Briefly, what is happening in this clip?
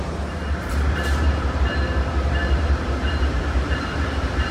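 Amtrak GE P42DC diesel locomotives moving past close by, their V16 diesel engines giving a deep continuous rumble.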